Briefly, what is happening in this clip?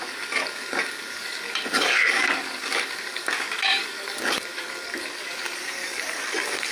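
Rice sizzling as it fries in oil in a pressure cooker pot, with a metal spoon scraping and knocking against the pot as it is stirred.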